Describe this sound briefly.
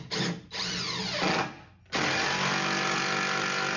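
Cordless impact driver driving a lag bolt into wood.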